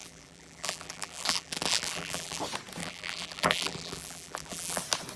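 A page of a hardcover picture book being turned by hand: soft paper rustling with small crackles, starting about half a second in.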